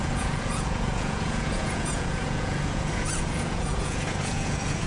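Outdoor park ambience: a steady low rumble with a few short, high-pitched chirps scattered through it.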